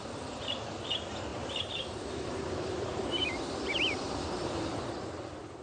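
Several short bird chirps over a steady background hiss, which fades out near the end.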